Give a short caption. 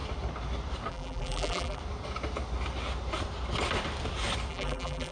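Light, scattered clicks and knocks of hands handling a Baltic birch plywood basket while fitting a shock cord into it, over a low steady hum.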